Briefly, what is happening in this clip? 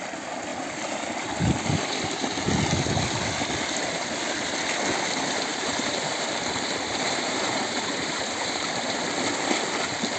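Irrigation water gushing out of a pipe into a concrete outlet tank and rushing down a field channel.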